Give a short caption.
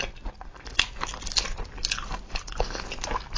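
Close-miked eating of large prawns: wet chewing and crunching, with dense crackling as the tough, unmarinated shells are peeled off by hand.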